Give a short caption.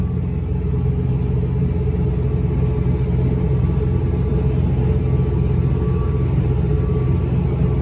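A vehicle engine running steadily while driving: a low rumble with a steady whine above it.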